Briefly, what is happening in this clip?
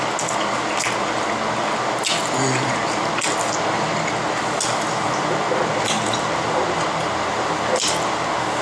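Eating a burrito: chewing and mouth sounds, with scattered sharp clicks of a fork against a foam takeout container.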